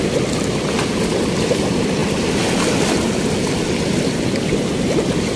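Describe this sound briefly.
Steady rush of water pouring through a weir's floodgate.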